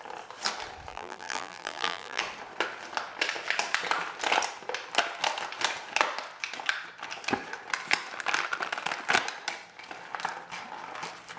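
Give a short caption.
Crinkling and crackling of plastic packaging torn and peeled open by hand: a dense run of crackles.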